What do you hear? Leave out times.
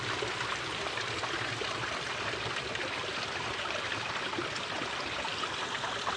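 Spring water running and trickling over mossy rocks and channels, a steady hiss.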